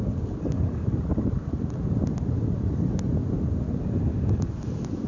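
Wind buffeting a phone microphone: a steady low rumble, with a few faint ticks over it.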